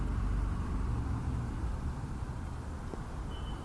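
Steady low outdoor rumble, strongest in the first second and easing after, with a faint single knock about three seconds in.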